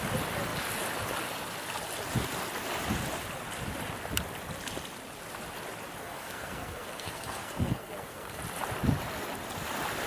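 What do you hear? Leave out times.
Steady wind and sea-surf noise.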